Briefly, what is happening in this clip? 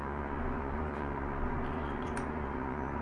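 A steady electrical machine hum, with a few faint clicks as a small hand blade scrapes and trims the edge of a light-cure acrylic denture frame.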